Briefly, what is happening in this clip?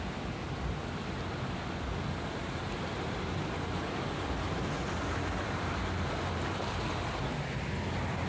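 A car's tyres rolling through shallow floodwater, a steady swish of water and road noise heard from inside the cabin over the low hum of the engine.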